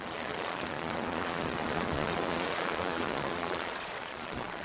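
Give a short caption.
Ocean waves washing ashore.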